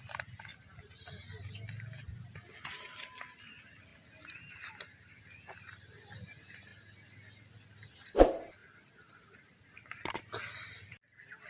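Bare hands digging and scraping in wet mud around a buried fish, with soft squelches and scrapes and one louder slap about eight and a half seconds in.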